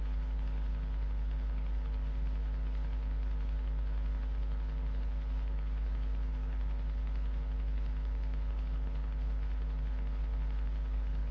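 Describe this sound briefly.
Steady electrical mains hum with a strong low drone and several fixed higher tones above it, over a faint static hiss.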